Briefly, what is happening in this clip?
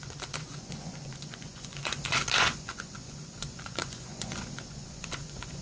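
Plastic twisty puzzle being turned by hand: scattered clicks of its pieces sliding.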